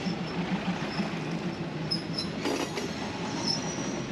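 SRT diesel railcar train rolling past close by: a steady low rumble of wheels on the rails, with a few sharp clacks and short high-pitched wheel squeals now and then.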